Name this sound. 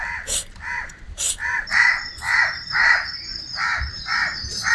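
crow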